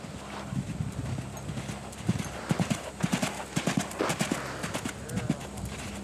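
Hoofbeats of a yearling warmblood filly cantering loose on arena sand: a run of dull thuds, loudest and closest together in the middle.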